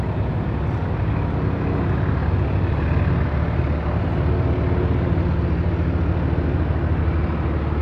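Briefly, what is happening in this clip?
Boeing 787-9 airliner's Rolls-Royce Trent 1000 turbofan engines running at taxi power as it taxis past.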